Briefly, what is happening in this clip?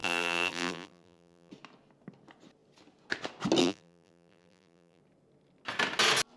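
A run of kitchen preparation sounds in short cuts.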